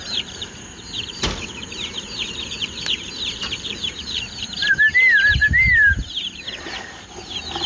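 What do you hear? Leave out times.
A brood of young chicks and guinea keets peeping constantly, many rapid high chirps overlapping.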